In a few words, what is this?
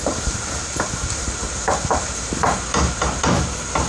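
spatula stirring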